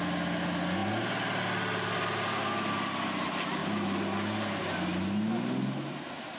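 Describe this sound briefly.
An off-road 4x4's engine running steadily.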